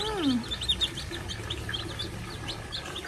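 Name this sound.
chick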